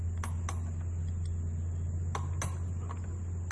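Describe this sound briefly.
Steel hex key clinking against the bolts of a hydraulic control valve block as the bolts are turned by hand, in pairs of sharp clicks.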